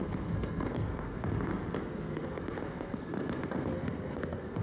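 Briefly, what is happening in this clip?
Fireworks display: aerial shells bursting one after another in rapid succession, a dense, unbroken run of booms and bangs.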